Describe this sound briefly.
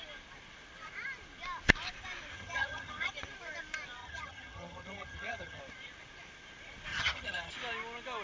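Background voices chattering, many of them high children's voices, without clear words.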